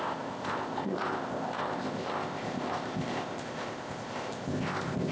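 Horse's hooves beating on dirt arena footing, about two dull thuds a second, getting louder near the end.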